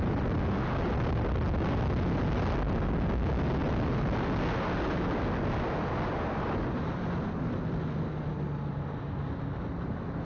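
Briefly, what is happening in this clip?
Onboard sound of a Honda CBF1000's inline-four engine pulling hard, rising in pitch several times as it accelerates, mostly buried under loud, distorted wind rush on the camera microphone.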